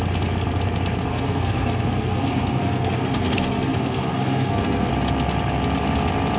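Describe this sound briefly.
Caterpillar C13 diesel engine of a 2007 MCI D4500CL coach, heard from on board while driving.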